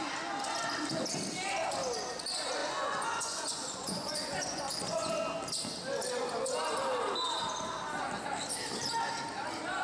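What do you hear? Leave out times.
Basketball bouncing on the gym floor during a game, under many overlapping indistinct voices of players and spectators, echoing in a large hall.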